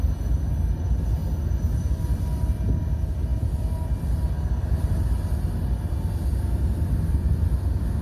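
Lead GE diesel-electric locomotives, an ES44AC and an AC4400CW, pulling a Union Pacific freight train slowly toward the listener: a steady low engine rumble.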